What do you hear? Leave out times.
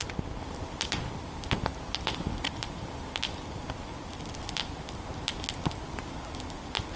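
Small wood campfire crackling.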